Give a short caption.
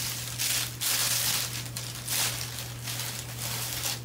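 Plastic shopping bags crinkling and rustling in irregular bursts as a cat paws and rolls on them.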